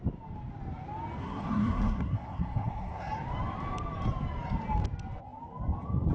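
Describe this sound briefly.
Emergency vehicle siren wailing.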